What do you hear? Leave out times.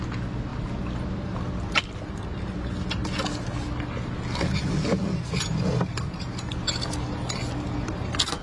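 A small boat's motor hums steadily.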